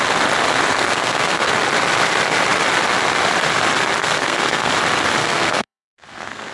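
Rain pouring down, a steady even hiss. About five and a half seconds in it cuts off abruptly to silence for a moment, then fades back up.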